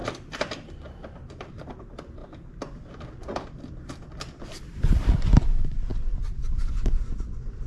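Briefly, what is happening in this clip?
Hand work on a jet ski's plastic console: scattered clicks and taps of a metal bolt and socket being handled, and thunks and bumps as parts are pressed into place.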